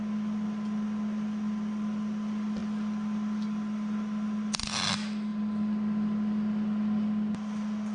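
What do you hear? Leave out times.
Arc welding on a steel wheel rim.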